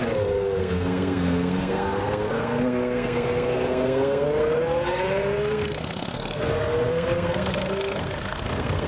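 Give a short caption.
Ferrari 360 Spider's 3.6-litre V8 accelerating away.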